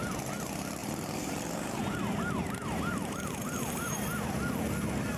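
A siren yelping, its pitch sweeping quickly up and down about three times a second. It breaks off briefly about a second in, then starts again. Underneath is the low, steady running of motorcycle engines going past.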